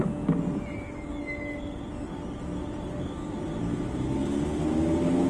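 Merseyrail Class 507 third-rail electric multiple unit gathering speed past the platform. Its traction motor whine rises steadily in pitch and grows louder over the last few seconds.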